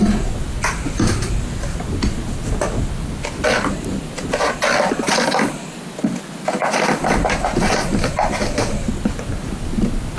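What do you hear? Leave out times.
Handling and taking apart a wind-charger controller: scattered clicks, knocks and scrapes of its plastic end cap, screws and aluminium case as the circuit board is slid out.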